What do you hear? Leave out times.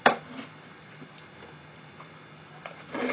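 Sparse eating sounds.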